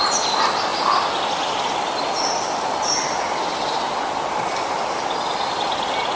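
Steady wind rushing through forest foliage, with a few short, high bird chirps breaking through now and then.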